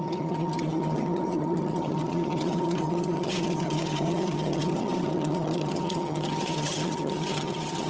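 Steady cabin hum of an Airbus A319 with its CFM56 engines at idle as it taxis slowly onto the gate, with low droning tones and a thin steady whine near 1 kHz.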